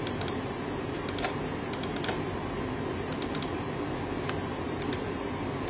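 Computer mouse clicking, single and double clicks in small groups every second or so, over a steady low hum.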